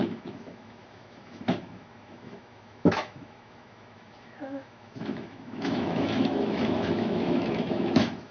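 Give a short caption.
A plastic Sit 'n Spin toy being turned.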